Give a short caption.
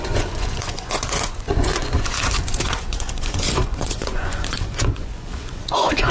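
Hands pulling soft durian pods out of the spiky husk: a run of crackling, tearing and clicking sounds from the husk fibres and flesh.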